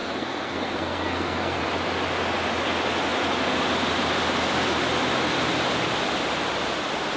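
A Mariah SC21 cuddy sportsboat running at speed through a turn close by: a loud rush of water and wind over a low, steady engine drone. It grows louder toward the middle as the boat comes nearest, and the drone drops away near the end.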